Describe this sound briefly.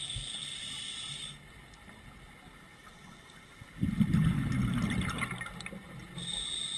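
A scuba diver breathing through a regulator underwater.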